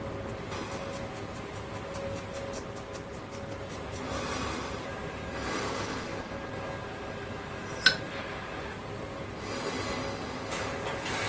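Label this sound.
paintbrush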